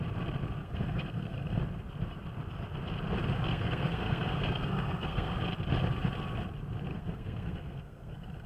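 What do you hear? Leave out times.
Kymco Downtown 300i maxi-scooter under way, its single-cylinder engine running under a steady rush of wind on the microphone, swelling louder several times.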